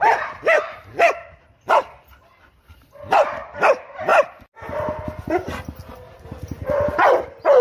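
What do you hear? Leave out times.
Dogs barking loudly, several in turn: short, sharp barks in quick runs with brief gaps between.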